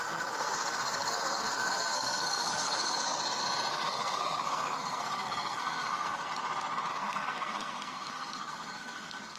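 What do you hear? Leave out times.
Bachmann Class 57 model locomotive's factory DCC sound decoder playing diesel engine sound through an upgraded pair of small speakers, the engine note rising and falling as it hauls its train.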